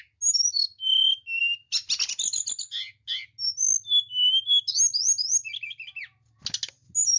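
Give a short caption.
Male hill blue flycatcher (tledekan) singing: a fast, nearly unbroken run of high whistled notes and short trills, many of them falling in pitch.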